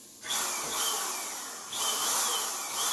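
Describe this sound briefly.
Corded handheld electric paint sprayer spraying wall paint.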